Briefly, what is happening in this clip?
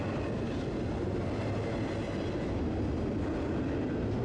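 Freight train rolling steadily past, its wheels rumbling on the rail with clicking over the rail joints.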